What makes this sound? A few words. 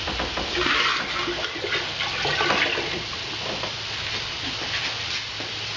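pouring water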